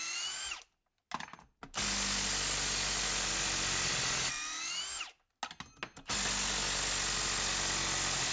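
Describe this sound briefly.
Ryobi brushless impact driver backing out three long Timberlok screws, one after another.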